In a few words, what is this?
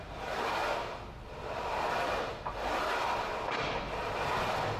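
smith machine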